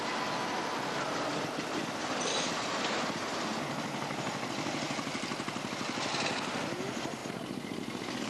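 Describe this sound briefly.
Royal Enfield Bullet motorcycles riding, their single-cylinder engines running with a steady, rapid beat.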